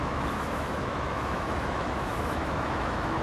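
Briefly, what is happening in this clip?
Steady road traffic noise from vehicles crossing a road bridge.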